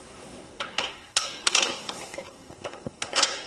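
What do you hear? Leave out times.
Irregular metal clicks, knocks and light scraping from a steel reel-mower handle and bracket being shifted while an awl is worked through their holes to line them up.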